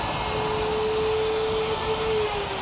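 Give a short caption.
Electric router with a 1/2-inch straight bit running at full speed while cutting a stopped groove in a board, with a steady high whine.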